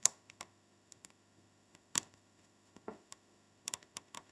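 Small, sharp metallic clicks of a thin hook pick working the pins of a pin-tumbler lock under very light tension from a flat tension bar, about half a dozen clicks at irregular intervals.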